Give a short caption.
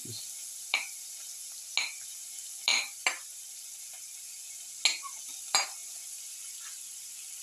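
Sliced shallots hitting hot ghee in a stainless steel pan and sizzling steadily.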